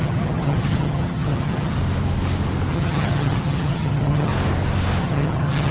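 Boat under way: a steady engine drone beneath the rush of water along the hull, with wind buffeting the microphone.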